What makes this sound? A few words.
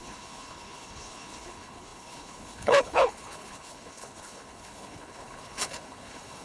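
dog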